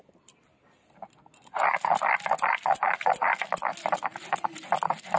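Green chillies, mint and coriander leaves being ground by hand on a stone grinding slab (shil-nora): rapid rhythmic scraping and crushing strokes of stone on stone and wet leaves, starting about two seconds in.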